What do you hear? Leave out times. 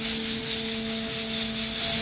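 Freshly roasted coffee beans being shaken and tossed in a stainless mesh sieve to cool them quickly so they stop roasting from their own heat.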